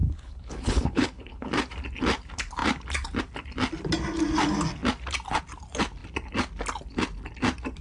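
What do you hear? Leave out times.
Close-miked eating.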